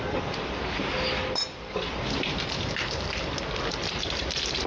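Water draining from a spraying machine's drain outlet and trickling onto a wet concrete floor, with a patter of small splashing clicks. A sharp knock comes about one and a half seconds in.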